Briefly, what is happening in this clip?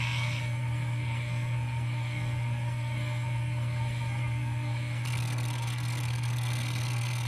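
Simulated spindle sound of CNC simulator software running a milling program: a steady machine hum that starts as the program starts.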